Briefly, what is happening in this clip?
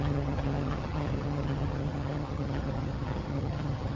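A steady low mechanical hum, like an engine running, with a few held tones, under an even rushing noise.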